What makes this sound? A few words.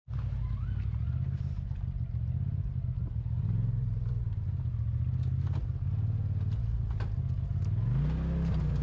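UTV engine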